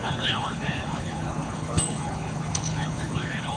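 Distant, overlapping shouts of players across an outdoor soccer field, with a sharp thud of the ball being kicked just after the start and another about one and a half seconds in.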